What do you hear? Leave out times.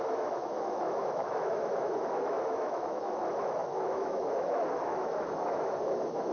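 Steady roar of a jet fighter in flight, engine and rushing air heard as from aboard the aircraft, an F-4 Phantom.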